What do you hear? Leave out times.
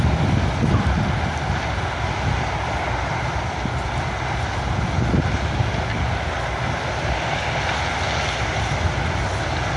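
Combine harvester and grain-cart tractor running steadily while harvesting corn, with gusty wind buffeting the microphone.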